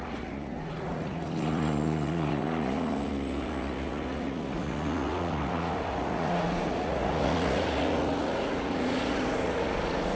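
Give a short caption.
Single-engine high-wing light plane's piston engine and propeller running, the pitch stepping up and down as the throttle is worked through low passes.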